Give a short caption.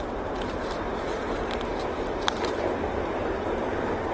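Distant approaching freight train led by two EMD SD40-2 diesel locomotives: a steady rumble that grows slowly louder, with a few short bird chirps over it.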